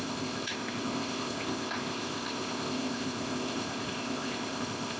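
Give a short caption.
Chicken broth with chicken feet boiling in a steel wok, over a steady low hum.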